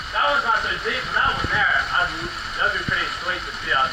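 Unclear talking voices over the steady rush of a small waterfall.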